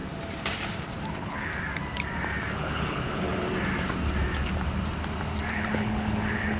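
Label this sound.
crow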